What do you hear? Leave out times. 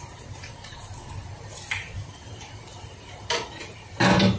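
Irregular clicks and light clatter of small hard parts as clearance lights are worked off a camper's aluminium siding.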